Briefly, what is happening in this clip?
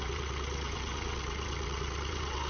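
Diesel engine of a New Holland tractor stuck in paddy-field mud, running steadily at an even speed.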